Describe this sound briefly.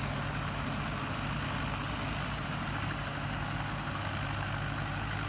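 Sit Charoen rice combine harvester's diesel engine running steadily under load as it cuts and threshes rice, with a high whine that wavers slightly in pitch over the low engine hum.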